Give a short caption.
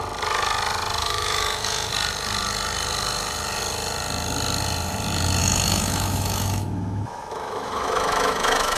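Turnmaster's round tungsten carbide cutter shaving the outside of a wooden bowl blank spinning on a lathe: a scraping hiss of cutting in several passes, each cut off abruptly.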